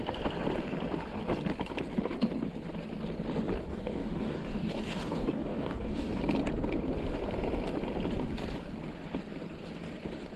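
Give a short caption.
Mountain bike rolling over a dirt and rocky trail: steady tyre crunch on loose soil and stones, with frequent small clicks and rattles from the bike.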